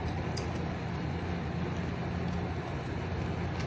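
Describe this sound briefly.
Wooden chopsticks clicking and scraping lightly against a frying pan now and then while loosening a block of instant noodles in water, over a steady low hum.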